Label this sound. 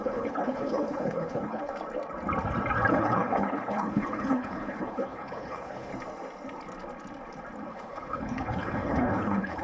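scuba bubbles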